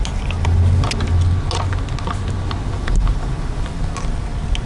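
Irregular small clicks and ticks of a hand screwdriver turning a screw into the plastic cover plate over an e-bike's controller, with the plate knocking lightly as it is handled.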